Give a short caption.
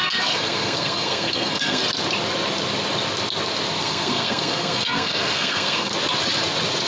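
Stuffed bread rolls deep-frying in hot oil, a steady sizzle with scattered crackles. A few sharp clicks break in.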